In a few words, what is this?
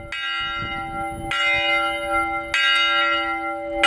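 church bell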